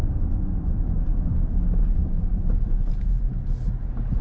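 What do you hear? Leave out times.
Car driving on a city street.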